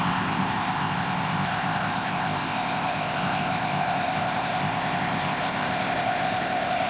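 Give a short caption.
John Deere 8320R tractor's six-cylinder diesel engine running steadily while pulling a Väderstad Rapid seed drill through tilled soil, a steady whine over the engine hum.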